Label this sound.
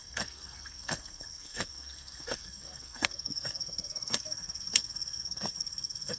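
hoe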